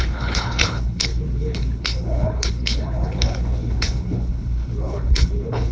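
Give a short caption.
Irregular sharp clicks and light taps of small objects being handled, over a low steady hum.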